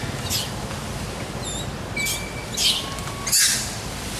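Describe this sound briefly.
Macaques squealing.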